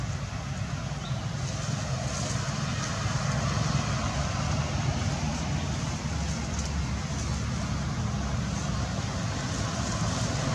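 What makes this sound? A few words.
ambient noise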